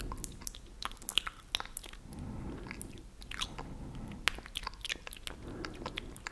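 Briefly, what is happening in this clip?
Tongue clicks and wet mouth sounds made right against a foam-covered handheld recorder microphone: a dense, continuous run of sharp clicks and smacks.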